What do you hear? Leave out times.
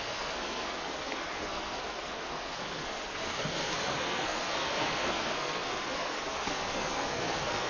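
Ocean surf.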